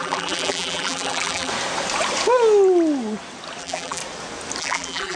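Water swishing and splashing as small toy dolls are pushed through shallow water by hand. About two and a half seconds in, a voice gives one long falling 'whoo', after which the water goes quieter with a few small drips and ticks.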